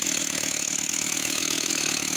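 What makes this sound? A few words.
chainsaw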